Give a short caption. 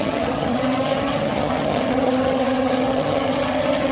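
Racing motorcycles accelerating along the circuit, their engines revving up through the gears over and over. Each upshift drops the pitch before it climbs again, with several bikes overlapping.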